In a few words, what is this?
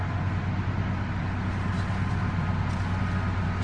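engine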